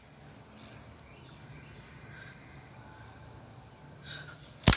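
A pump BB gun fires once near the end, a single sharp crack with a short tail, over faint outdoor background noise.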